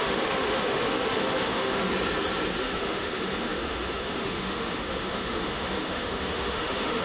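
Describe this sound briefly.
Pressurized kerosene stove's burner running on waste cooking oil, its flame making a steady rushing hiss.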